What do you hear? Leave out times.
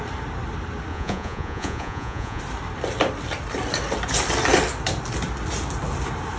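Cardboard boxes handled and shifted.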